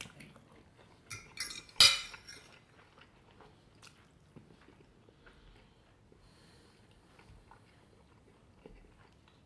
Belgatto PU, Italia - cena in compagnia
una cena in compagnia di un amico, in silenzio senza parlare, solo mangiare
Belgatto Province of Pesaro and Urbino, Italy